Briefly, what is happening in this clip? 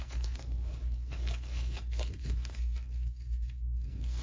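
Packing paper and protective wrapping on a new handbag crinkling, rustling and tearing in irregular bursts as it is pulled out of the bag and peeled off the strap. A steady low hum runs underneath.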